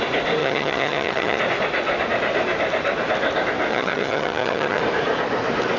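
O-gauge (1:43) model train running past: a model heavy Union Pacific steam locomotive hauling freight cars, a steady running noise with a fast, even rhythmic beat.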